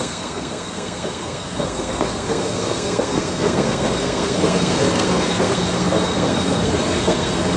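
Train rolling past, its wheels clicking sharply over rail joints every second or two against a steady low hum and rumble.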